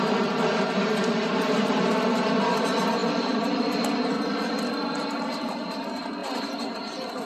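A steady engine drone with a stack of even tones, slowly fading away over the second half.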